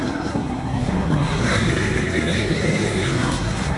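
Dual-jet propane cooker burner lit and running at full flame: a loud, steady, low rushing noise of the gas jets.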